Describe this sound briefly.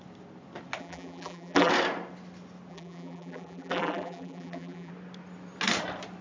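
Motorhome refrigerator-freezer doors being opened and shut.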